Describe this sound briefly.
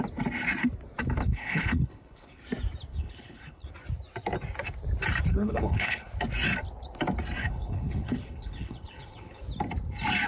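Draw knife shaving a black locust peg blank clamped in a shave horse.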